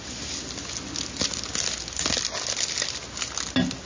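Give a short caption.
Clear plastic film crinkling and crackling as hands scrunch it around a glass.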